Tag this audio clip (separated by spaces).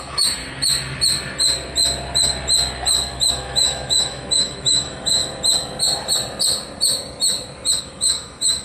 Bengaluru chirping squirrel